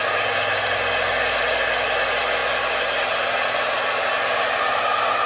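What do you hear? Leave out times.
Hair dryer running steadily, blowing wet acrylic pour paint outward into a bloom.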